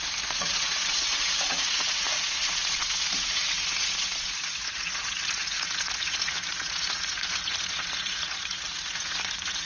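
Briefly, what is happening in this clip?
Chicken legs sizzling steadily as they pan-fry in olive oil, with scattered light clicks as metal tongs turn the pieces.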